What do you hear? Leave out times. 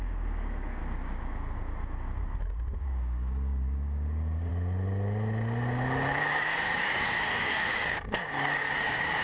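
Exhaust of a Skoda Octavia's 1.8-litre turbocharged four-cylinder engine through a straight-through muffler taken from a SAAB 9000 2.3t, heard close at the tailpipe on the move.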